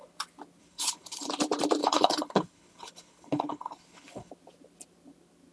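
Soft, rapid clicks and scratching close by: a dense burst about half a second in that lasts over a second, a shorter cluster near the middle, then a few scattered single clicks.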